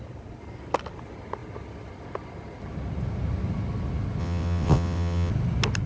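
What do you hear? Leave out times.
Scattered clicks and knocks from handling an RV shore-power cord and plug, over a steady low hum.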